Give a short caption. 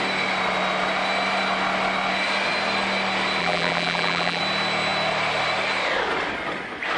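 Reciprocating saw cutting through a wooden two-by ceiling joist.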